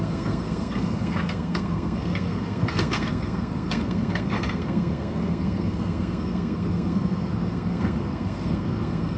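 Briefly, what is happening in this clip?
Backhoe loader's diesel engine running steadily under load, with a handful of sharp knocks and clanks from the machine working dirt and rock.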